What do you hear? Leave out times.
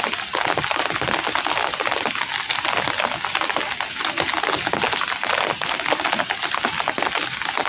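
Light rain falling on leaves and a wet lane: a soft steady hiss with many irregular ticks of drops landing close by.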